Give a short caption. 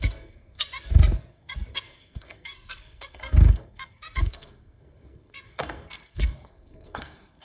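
Zebra finches calling over and over with short nasal beeps, mixed with low thumps and wing flutters as birds fly in and land.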